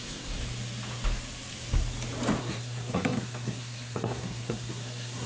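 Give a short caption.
Chunks of squash, zucchini and eggplant sizzling in hot oil in an enamelled cast-iron Dutch oven as they are added and stirred with a spatula.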